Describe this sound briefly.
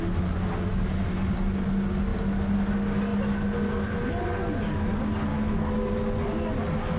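Rubber-tyred trolleybus cruising through a tunnel, heard from inside the cabin: a steady rumble of tyres and running gear, with the steady hum of its VVVF-inverter-driven AC traction motor.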